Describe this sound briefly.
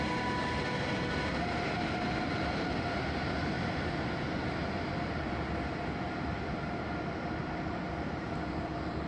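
DB Class 101 electric locomotive and its Intercity coaches moving away: a whine of several steady pitches over rail rumble, fading steadily as the train recedes.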